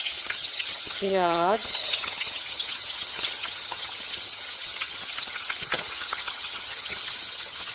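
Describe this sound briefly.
Sliced onions frying in hot oil with cumin seeds in a deep pan: a steady sizzle with many small crackles and pops as the onion goes in.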